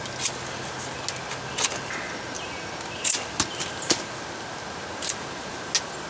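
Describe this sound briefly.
Knife whittling a wooden stick: short, irregular scrapes and clicks as the blade cuts shavings.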